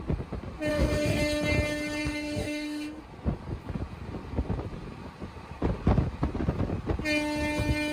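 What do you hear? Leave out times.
Train horn sounding at one steady pitch. First a long blast broken briefly.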